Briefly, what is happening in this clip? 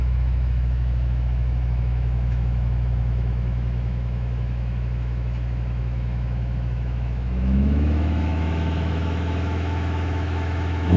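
A Subaru Crosstrek's flat-four boxer engine, idling cold and being blipped through a Nameless Executive 5-inch axleback muffler.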